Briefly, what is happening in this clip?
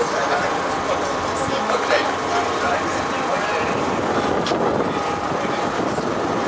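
Passengers chattering aboard a river cruise boat, many voices at once with no single clear speaker, over the boat's engine running.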